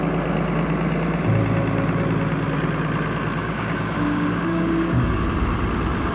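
Diesel engine of a modern Massey Ferguson tractor running steadily at idle.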